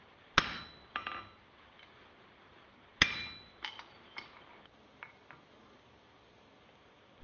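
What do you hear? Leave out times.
Hammer blows on a handled top tool held on hot steel over an anvil.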